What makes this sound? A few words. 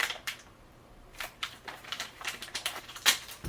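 packaging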